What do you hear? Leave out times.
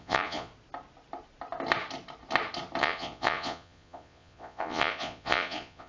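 A plug being pushed in and pulled out of an amplifier's input jacks over and over.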